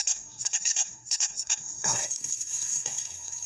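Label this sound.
squeaky toy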